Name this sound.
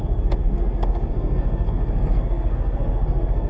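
scooter engine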